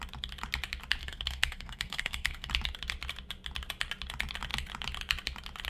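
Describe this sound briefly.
Steady, fast typing on a Cycle7 gasket-mounted mechanical keyboard with lubed Cherry MX Brown tactile switches, an aluminium plate, foam dampening and PBT keycaps: a dense, unbroken stream of keystrokes.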